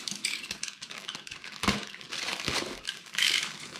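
Thin clear plastic bag crinkling and crackling as it is pulled and torn open off a boxed product, in irregular crackles with a sharper snap about two seconds in.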